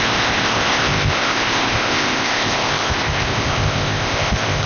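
Small waves washing onto a sandy beach: a steady wash of surf noise with a low, uneven rumble underneath.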